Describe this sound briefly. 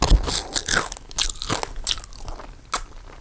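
Crunching and chewing of Artisan Tropic sea-salt cassava strips.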